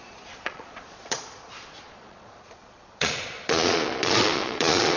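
Mallet striking a socket set on a mower deck spindle, driving the new spindle bearing into its housing: a couple of light taps, then four hard blows about two a second, each ringing on.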